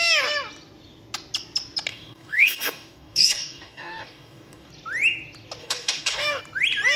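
Indian ringneck parakeets calling: short arched squawks, sharp clicks and a couple of quick rising whistles, in scattered bursts.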